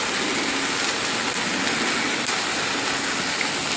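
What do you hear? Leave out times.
A pancake frying in oil in a stainless steel frying pan: a steady sizzling hiss dotted with small sharp pops and ticks.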